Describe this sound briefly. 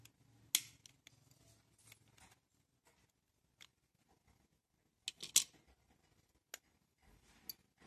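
Small metal clicks and clinks as brake shoes, their return spring and a pair of pliers are handled, with a few sharp ticks standing out.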